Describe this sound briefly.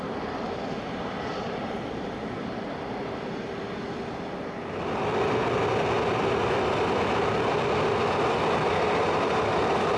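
Boeing 737-800's CFM56 jet engines running, a steady whine over a rumble.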